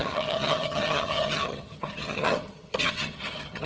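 A spatula stirring dry oven-browned flour into oil in an enamelled cast-iron Dutch oven, scraping steadily around the bottom of the pot in uneven strokes as the roux is mixed.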